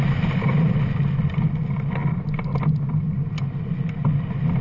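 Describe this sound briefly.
Airflow rushing over a hang glider's wing-mounted camera microphone in flight: a steady low wind rush.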